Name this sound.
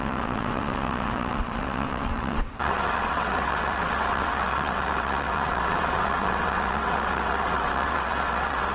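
fire engine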